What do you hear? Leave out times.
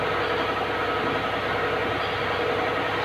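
Steady background hum of room noise.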